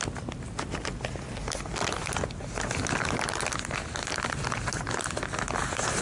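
Blue VCI anti-corrosion plastic bag crinkling as it is handled and opened by hand, a run of irregular crackles that thins out near the end.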